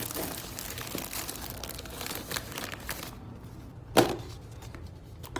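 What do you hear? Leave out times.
Plastic packaging crinkling and tearing in bouts as an instant tteokbokki cup is opened and its plastic sauce and rice-cake packets are pulled out and handled.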